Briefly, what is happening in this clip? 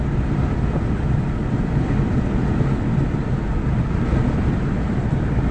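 Steady low rumble of a car driving at highway speed, heard from inside the cabin: tyre and road noise with the engine underneath.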